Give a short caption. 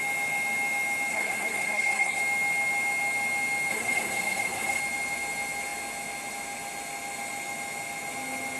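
Selective soldering machine running, a steady machine hum with a constant high-pitched whine, while its solder nozzle works along a circuit board's through-hole pins.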